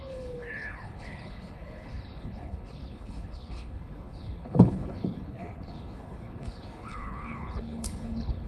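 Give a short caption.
Street cats meowing back and forth.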